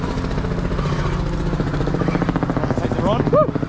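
Boat's outboard engine running steadily at idle after being put in neutral, with an even pulsing note. A short voice-like call that rises and falls in pitch comes near the end.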